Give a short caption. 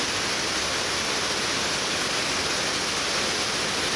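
Waterfall: a steady rush of water pouring over rock into a pool.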